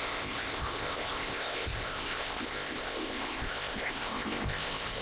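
Small garden waterfall spilling over rocks into a pond, a steady rush of running water.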